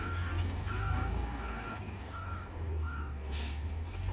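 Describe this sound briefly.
Peterbilt side-loader garbage truck running with a steady low diesel rumble.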